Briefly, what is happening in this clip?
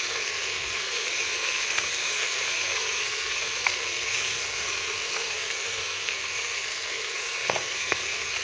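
Sliced onions sizzling steadily in hot oil in an aluminium pot over a wood fire.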